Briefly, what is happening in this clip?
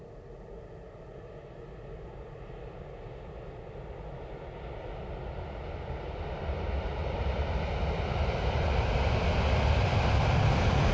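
E956 ALFA-X Shinkansen test train passing on an elevated viaduct at about 336 km/h.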